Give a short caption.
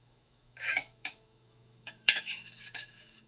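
Stainless ladle clinking against a metal saucepan and a ceramic plate while poached figs are scooped out of red wine.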